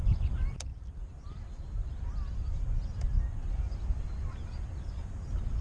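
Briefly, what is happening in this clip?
Outdoor pond-side ambience: wind rumbling on the microphone and small birds chirping throughout.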